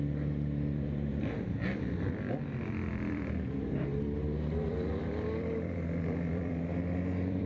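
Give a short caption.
Motorcycle engine heard from the rider's own bike while riding.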